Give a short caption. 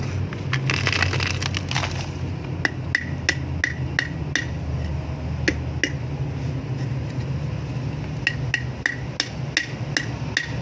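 Metal blade tip knocking repeatedly on the base of an upturned terracotta pot, chipping a hole through the clay.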